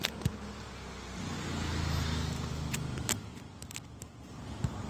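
A motor vehicle's engine passes by, swelling up about one and a half seconds in and fading away about two seconds later. There are a few sharp clicks of fingers handling the phone.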